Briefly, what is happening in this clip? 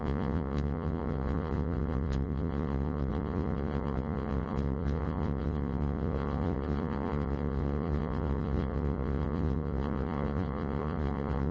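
Steady, loud rumble of wind buffeting and tyre-on-road noise picked up by a handlebar-mounted camera on a moving bicycle, with a few light clicks and rattles from the bike and mount.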